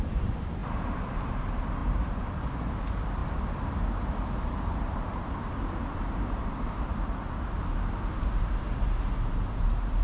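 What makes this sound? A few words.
traffic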